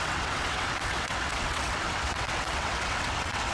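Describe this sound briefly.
Steady rain falling on the still water and wet leaves of a wetland pool.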